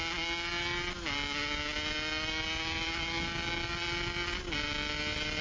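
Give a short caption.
Yamaha RX-King's single-cylinder two-stroke engine, fitted with a stock-style aftermarket Packing Power muffler, accelerating hard.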